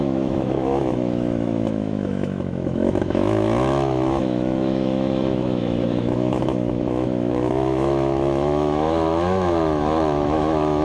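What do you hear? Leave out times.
Mini motocross bike engine revving hard and falling back again and again as it is ridden around a dirt track.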